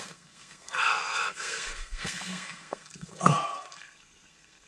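Flat highland barley beer poured from a can into a small cup, a soft trickle with no fizz: the can's pull tab had been partly open and the beer has gone stale. A short, sharp breath comes near the end.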